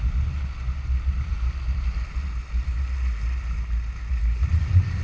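Strong wind buffeting a pole-mounted action camera's microphone, a heavy, uneven low rumble, over the hiss of water rushing past a Nacra 14 catamaran's hulls under sail.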